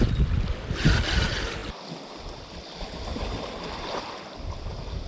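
Wind buffeting the microphone with a heavy low rumble over the wash of sea waves on rocks. The rumble drops away suddenly about two seconds in, leaving a softer sea hiss, and builds again near the end.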